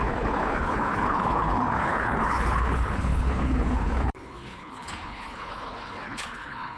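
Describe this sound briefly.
Road traffic passing.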